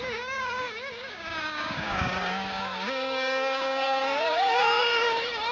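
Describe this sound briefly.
Small nitro engine of a 1:8 scale RC off-road buggy running at high revs, its pitch rising and falling with the throttle.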